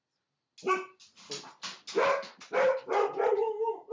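A dog barking repeatedly in quick succession, about three barks a second, starting about a second in: barking at someone who has come to the door.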